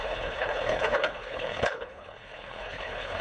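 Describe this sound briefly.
In-car sound of a dirt-track race car: the engine running amid heavy rattling and clattering of the car's body and cage.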